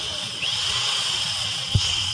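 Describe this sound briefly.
Electric drill working at the aluminium interlocker of a sliding-window panel to fix a crescent lock's hook.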